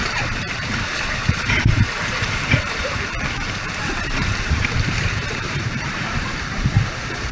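Water rushing and gurgling in a canyon pool fed by a small cascade. About one and a half seconds in there is one sharp low thump as the camera wearer drops into the water, and a few smaller knocks and splashes come near the end.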